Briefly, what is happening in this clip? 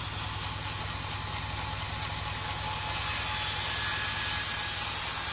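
Band sawmill running steadily with a low hum, its blade cutting lengthwise through an albasia log.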